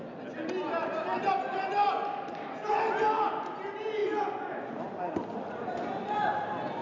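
Several voices shouting and calling out at once in a large reverberant hall, louder from about half a second in, with a few short thuds among them.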